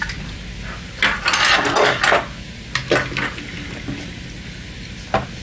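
Hand tools and hard plastic robot-vacuum parts clattering on a workbench as they are moved and set down: a cluster of light knocks and rattles about a second in, a few more a little later, then two single knocks near the end.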